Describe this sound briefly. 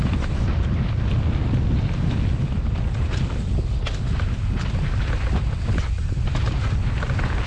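Mountain bike descending a dirt singletrack at speed: heavy wind buffeting on the helmet-mounted camera's microphone, with frequent short knocks and rattles from the bike over the rough trail.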